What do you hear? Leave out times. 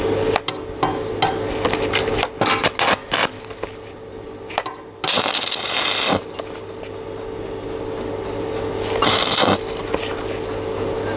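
Stick-welding electrode tapped and scratched on a steel block to strike the arc: a few sharp metallic clicks.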